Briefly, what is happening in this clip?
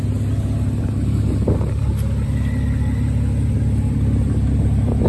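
A car engine idling, a steady low rumble.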